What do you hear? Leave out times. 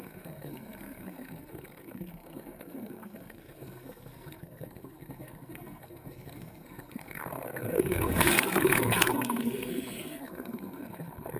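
Scuba regulator exhaust bubbles gurgling and rumbling, heard underwater.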